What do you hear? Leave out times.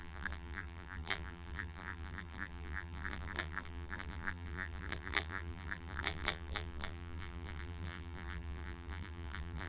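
Scalpel blade scraping black paint lettering off a panel meter's scale in runs of fine, rapid scratching strokes.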